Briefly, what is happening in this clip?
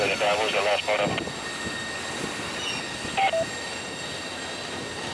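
Intermodal freight train's cars rolling past on a curve, steel wheels squealing with thin, steady high tones over the rumble of the cars.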